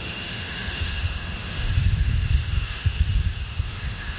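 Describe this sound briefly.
Sikorsky UH-60 Black Hawk helicopter hovering low: a steady high turbine whine over the uneven low thudding of its rotor.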